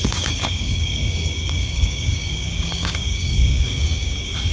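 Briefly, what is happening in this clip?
Night chorus of crickets and other insects: several steady, overlapping high trills.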